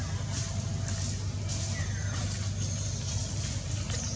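A steady low drone like a running engine, with two faint high calls that slide downward in pitch, one near the start and one about halfway through.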